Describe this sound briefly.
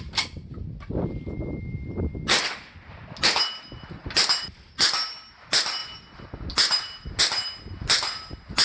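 Kalashnikov USA KP9 9mm semi-automatic pistol firing.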